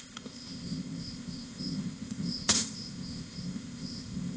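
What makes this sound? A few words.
cricket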